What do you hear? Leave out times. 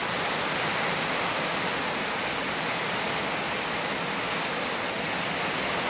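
Heavy rain pouring down: a steady, dense hiss of a hard downpour, with water running off the roof edge.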